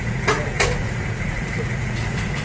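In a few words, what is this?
paint can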